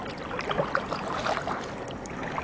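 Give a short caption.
Kayak paddle strokes: the blades dipping into the water.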